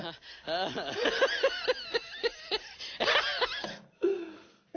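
Laughter: a long run of rapid, evenly spaced vocal bursts, then a second shorter burst about three seconds in.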